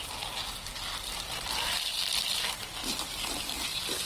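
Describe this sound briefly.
Water jet from a hose spraying onto a 1:8 scale RC buggy, splashing off its plastic body, wheels and the surrounding grass.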